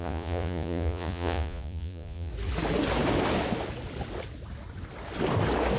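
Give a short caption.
Sea waves washing onto the shore.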